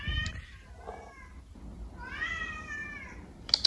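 A pet cat meowing faintly, three calls: a short meow at the start, a weak one about a second in, and a longer, rising-then-falling meow in the middle.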